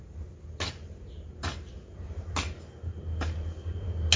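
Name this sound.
hoe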